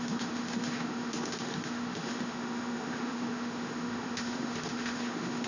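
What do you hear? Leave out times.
Typing on a keyboard: a quick, irregular run of faint key clicks, over a steady low hum.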